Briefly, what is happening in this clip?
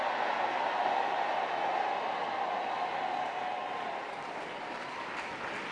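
Congregation applauding at the close of a prayer, the clapping slowly dying down.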